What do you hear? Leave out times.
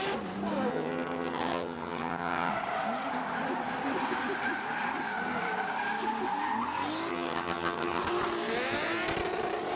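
Drift cars sliding in tandem, engines revving up and down hard with long tyre squeal and skidding.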